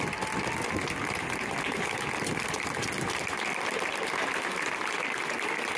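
A large stadium crowd applauding, with dense, steady clapping from thousands of supporters.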